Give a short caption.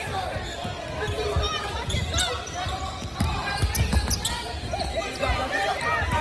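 Basketball dribbled and bouncing on a hardwood gym floor during play, over near-continuous shouting and chatter from players and spectators in a large echoing hall.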